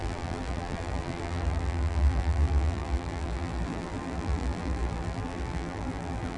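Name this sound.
van engine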